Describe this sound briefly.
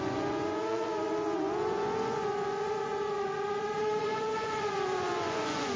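Brushless motors and propellers of a 4-inch FPV quadcopter (HGLRC 1303.5 4500kv motors), heard through the onboard camera's microphone.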